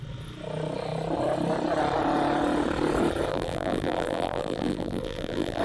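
Motorcycle engine running while riding, easing off briefly just after the start and then pulling harder as it accelerates, over steady wind and road noise.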